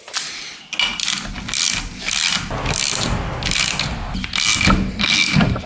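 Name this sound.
ratchet wrench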